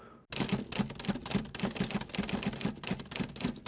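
Typewriter keys clattering in a fast, irregular run of sharp clicks, starting about half a second in.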